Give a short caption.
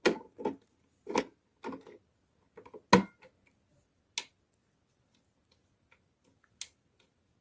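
Scattered plastic clicks and knocks from a washing-machine-shaped Bosch Maxx MIM-300 cassette player being handled: its porthole door, cassette lid and control knobs are worked.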